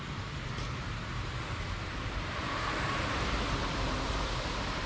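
Road traffic noise: a steady hiss over a low rumble, growing louder for a couple of seconds around the middle.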